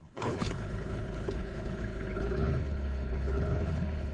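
Small outboard motor running steadily, driving an inflatable dinghy along. It picks up a little about halfway through.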